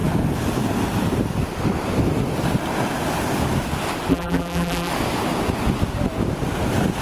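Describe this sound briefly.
Wind buffeting the microphone over the steady wash of small waves breaking in shallow water.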